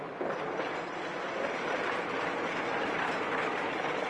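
Loud, steady rattling and clattering mechanical noise that starts abruptly and runs without a break.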